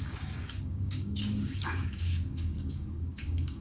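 Eating sounds from people tearing roast pork belly and chicken apart by hand: paper napkins rustling and crinkling, with a run of short crackly clicks and smacks over a steady low hum.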